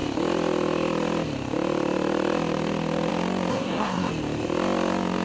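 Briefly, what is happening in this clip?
The dirt bike's engine, heard from on board, revving and easing off again and again with the throttle, its pitch rising and falling.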